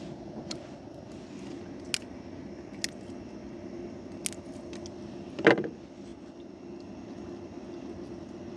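A motor's steady low hum, with a few sharp clicks and one louder knock about five and a half seconds in.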